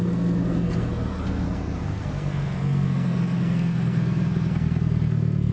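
Car engines running at low revs as cars drive slowly past, a Renault Clio hatchback and then a Mazda MX-5 roadster. A steady low engine drone that grows a little louder about two and a half seconds in.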